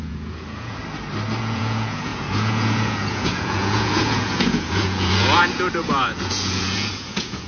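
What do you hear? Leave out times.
Heavy diesel truck engines running at low speed as tractor-trailers work slowly round a tight bend.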